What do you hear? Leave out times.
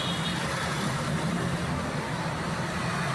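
Steady low mechanical rumble, like a running engine, continuing throughout.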